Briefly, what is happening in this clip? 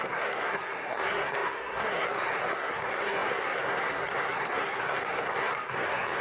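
A large concert-hall audience applauding: steady, dense clapping that goes on without a break.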